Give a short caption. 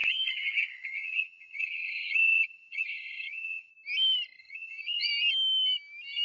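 Stone-curlews calling: a dense, continuous run of high whistled calls whose pitch jumps up and down, several often overlapping at once.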